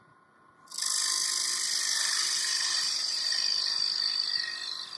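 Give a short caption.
Hand-held gouge cutting a spinning wood blank on a lathe, shaping a tenon. There are several spells of hissing cutting.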